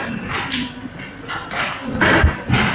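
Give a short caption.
A dog in the background making several short, brief sounds.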